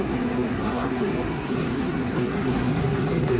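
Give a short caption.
Cable caterpillar haul-off running, its drive and gripper tracks giving a steady mechanical hum with two constant tones over an even din.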